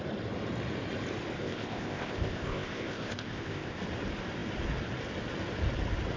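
Water gushing over a small dam and rushing down a shallow creek: a steady, loud rush.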